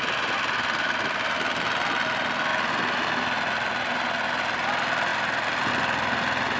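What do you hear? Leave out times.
Two-wheel walking tractor's single-cylinder diesel engine running steadily under load, pulling a trailer of rice sacks bogged in mud.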